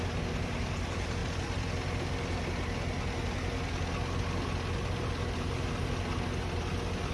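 Heavy diesel engine running steadily, a low, even drone that holds at one pitch.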